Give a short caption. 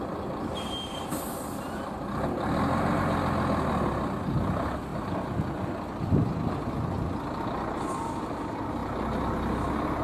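Heavy diesel trucks idling with a steady hum.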